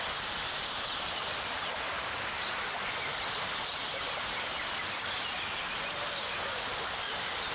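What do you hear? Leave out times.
Small lake waves lapping and splashing steadily at the shore, with faint, brief bird chirps now and then.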